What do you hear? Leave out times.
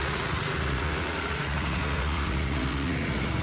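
Truck engine running at a steady low drone.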